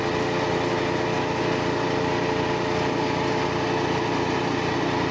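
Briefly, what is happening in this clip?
AGRIDON 14 hp wood chipper's engine running steadily at high speed while dry stalks are chipped.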